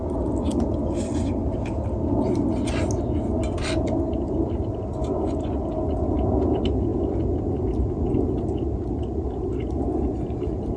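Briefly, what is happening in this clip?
Spoon scraping and tapping against a pan of rice as someone eats.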